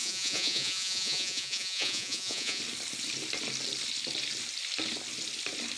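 Potato chunks and garlic being lightly fried in oil in a metal wok, sizzling steadily, while a wooden spatula scrapes and taps against the pan a few times as they are stirred.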